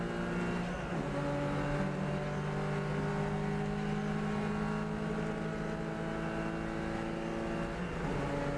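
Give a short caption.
Porsche Boxster S race car engine pulling hard under acceleration.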